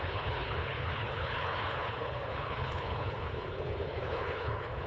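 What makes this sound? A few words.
jet airliner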